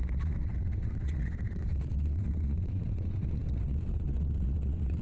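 Jet airliner on the runway heard from inside the cabin: a loud, steady low rumble of engines and rolling wheels, with a few light rattles.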